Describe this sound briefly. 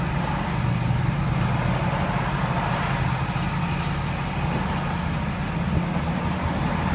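Steady low rumble of idling and creeping cars in a traffic jam, heard from inside a car's cabin.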